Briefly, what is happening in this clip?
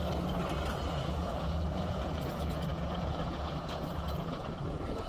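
Heavy diesel engines of earthmoving machines, Komatsu bulldozers and dump trucks, running at work.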